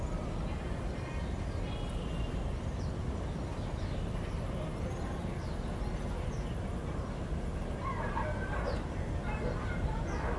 中正公園遊客中心, Keelung City - Visitor Centre
Visitor Centre, in the Park, Ambient sound
Zoom H2n MS+XY +Sptial Audio